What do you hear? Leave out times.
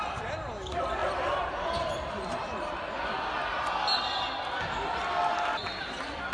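Men's volleyball rallies in a large gym: the ball is struck with sharp slaps and thuds several times, under steady shouting and cheering from players and spectators, echoing in the hall.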